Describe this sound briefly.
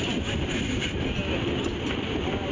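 Steam locomotive running along the line, heard from the footplate: a loud, steady rumble and clatter of the running gear and wheels on the rails, with hissing that comes and goes.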